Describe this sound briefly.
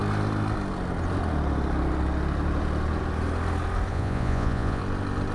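Motorcycle engine heard from the rider's seat, with wind and road noise.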